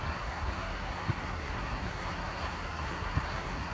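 Detroit Diesel 8V71 two-stroke V8 diesel of a GMC RTS bus idling steadily.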